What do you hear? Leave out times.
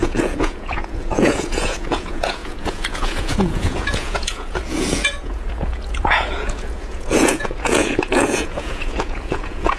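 Close-miked slurping and chewing of hot and sour glass noodles (suan la fen): repeated short, wet slurps and mouth noises.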